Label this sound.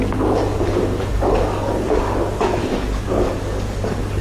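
footsteps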